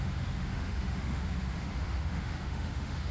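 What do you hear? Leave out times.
Steady low vehicle rumble with an even hiss over it: engine and road-traffic noise.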